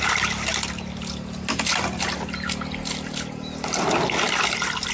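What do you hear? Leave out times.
Plastic hydroponic planting cups being washed by hand in a tub of water.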